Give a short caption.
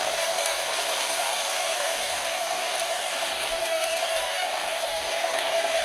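Lionel O-gauge toy diesel locomotive and freight cars running on three-rail track.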